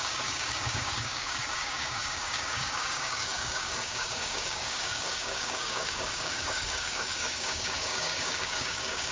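Kitchen sink pull-out sprayer running, water hissing steadily as it rinses toothpaste out of a snorkel mask; the spray cuts off suddenly near the end.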